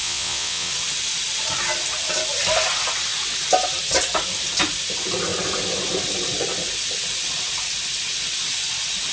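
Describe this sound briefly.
Sliced beef frying in sesame oil in a pan over very low heat: a steady, gentle sizzle.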